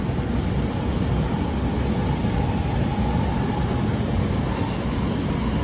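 Running noise of an SMRT R151 metro train at speed, heard from inside the car: a steady low rumble of wheels on rail with a faint, steady high tone.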